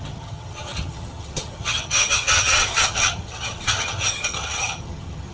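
Steel fork spring and metal fork parts clinking and scraping as the spring is drawn out of the fork over a drain pan: a run of quick metallic rattles with a light ringing, starting about one and a half seconds in and stopping about three seconds later.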